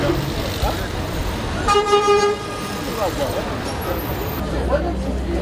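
Outdoor street ambience of passers-by talking over traffic, cutting in abruptly under half a second in; a car horn toots once, for about half a second, midway through.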